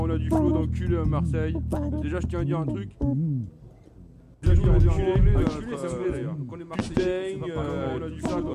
Batmat room
a microphone and a JamMan in the room.